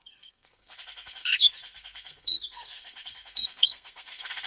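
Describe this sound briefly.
Yucatan jay calling: bursts of harsh, rapid rattling calls mixed with short squawks, broken by brief pauses.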